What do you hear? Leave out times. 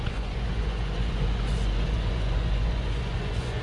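Old Thaco Forland truck's diesel engine running steadily as the truck crawls down a steep dirt track fully loaded with acacia logs.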